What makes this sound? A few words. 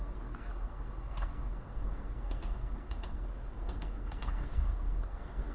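computer mouse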